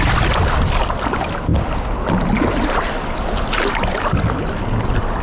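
Canoe moving down a river: water splashing and lapping against the hull, with a few sharp knocks, and wind on the microphone.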